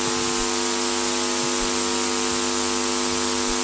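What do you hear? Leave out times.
Steady electrical mains hum: a buzz made of several held tones that do not change.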